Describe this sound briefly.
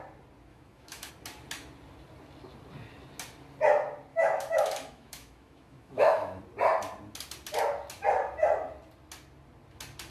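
A dog barking in short runs of two to four barks, with clicks and knocks of hard plastic toy parts being handled and fitted together.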